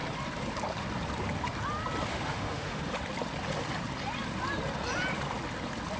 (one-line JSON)
{"title": "Kinderbad Marzili Bern", "date": "2011-06-10 15:17:00", "description": "Kinderbad im Marzili, Brustschwumm gemischt mit Hundeschwumm von einem kleinen Mädchen, die Mutter schaut kritisch zu", "latitude": "46.94", "longitude": "7.44", "altitude": "507", "timezone": "Europe/Zurich"}